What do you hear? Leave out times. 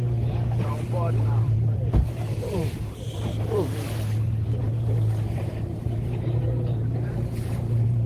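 Outboard motor driving a wooden canoe across choppy sea: a steady low drone that holds its pitch, with water splashing along the hull.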